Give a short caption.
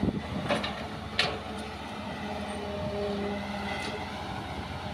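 Large tracked hydraulic excavator running steadily as it swings and digs soil to load a dump truck.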